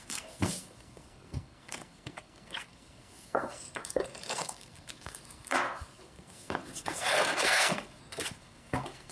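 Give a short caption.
Cardboard box being opened and unpacked by hand: flaps and cardboard packing inserts handled, and plastic-bagged accessories rustling as they are lifted out and set down on a table, in scattered short bursts.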